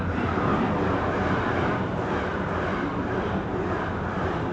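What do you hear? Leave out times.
Train running along the track while a freight train passes on the adjacent line: a loud, steady rumbling rush of wheels and passing wagons, with a few faint clicks.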